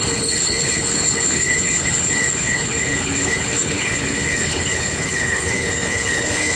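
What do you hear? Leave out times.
Amtrak Superliner bi-level passenger cars rolling slowly past on steel wheels, a steady rumble of wheels on rail.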